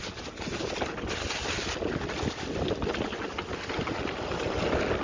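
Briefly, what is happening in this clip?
Mountain bike riding over a dirt trail covered in dry fallen leaves: the tyres crackle through the leaves and the bike rattles with rapid clicks over bumps, with wind rushing on the microphone.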